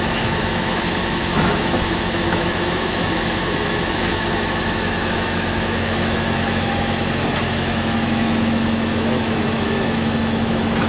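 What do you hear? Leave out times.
Toyota Aqua hybrid running after its hybrid battery replacement: a steady mechanical hum.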